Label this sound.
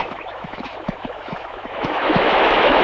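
river water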